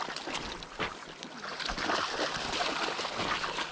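A dog splashing through shallow river water, with irregular splashes and sloshes and a sharper splash about a second in.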